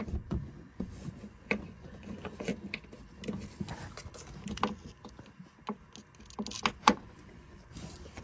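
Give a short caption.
Irregular light clicks, taps and rubbing of hands and tools working on a marine engine, refitting the knock sensor and its wiring connector.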